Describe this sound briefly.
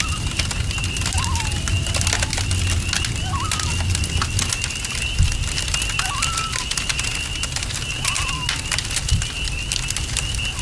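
Campfire crackling with frequent sharp pops over a low rumble, against a steady high-pitched cricket trill.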